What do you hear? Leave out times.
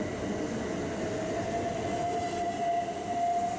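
Class 375 Electrostar electric multiple unit pulling away from the platform, its traction motor whine rising steadily in pitch as it gathers speed over a steady high tone.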